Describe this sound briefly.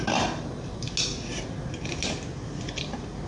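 Scattered light clicks and knocks of containers being handled on a countertop, with two loud sharp cracks.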